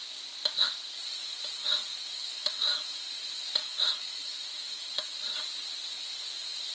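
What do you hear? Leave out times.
Slip-covered hands working a wet clay bowl on a spinning pottery wheel: irregular short squelches and slaps of wet hands on clay, about a dozen of them, over a steady high whine.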